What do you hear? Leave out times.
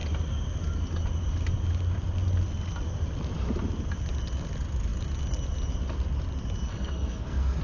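Outdoor ambience dominated by a steady low rumble, with faint high steady tones above it.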